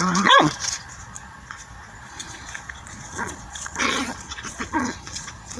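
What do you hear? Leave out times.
Small dogs play-fighting.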